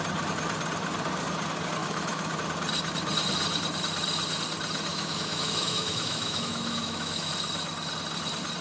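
Metal lathe running with a motorcycle wheel hub spinning in its chuck, a steady machine hum. About three seconds in, the cutting tool bites into the hub's centre bore and a high, steady cutting whine with a hiss joins the hum, lasting until just before the end.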